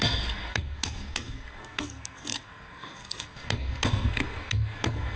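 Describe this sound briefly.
Hand woodworking with a chisel: wood rubbing and scraping in uneven strokes.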